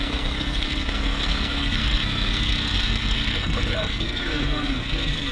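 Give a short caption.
Suzuki DR650 single-cylinder four-stroke engine running while riding, its pitch rising and falling as the revs change, with wind rushing over the camera microphone.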